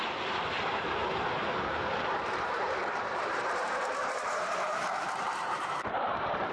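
Boeing F/A-18 Super Hornet jets, powered by GE F414 turbofan engines, flying past in a pair with a steady, loud jet roar. A harsher high hiss builds from about two and a half seconds in and drops away suddenly near the end.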